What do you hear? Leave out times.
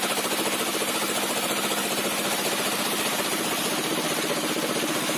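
Sawmill table circular saw with a 60 cm zigzag (alternately set) tooth blade running steadily while a wooden slab is fed through it lengthwise, ripping a 2-inch plank. The saw's drive drones evenly throughout, with no pauses.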